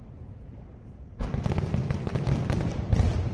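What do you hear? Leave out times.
Aerial firework shells exploding.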